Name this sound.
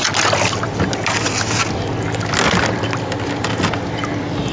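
water splashing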